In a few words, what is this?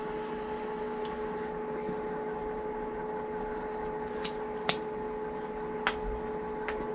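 lighter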